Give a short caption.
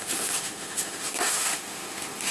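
Pages and card tags of a handmade paper journal being turned and handled: irregular rustling and crinkling of paper, with sharp flicks and taps now and then as pages and tags are flipped.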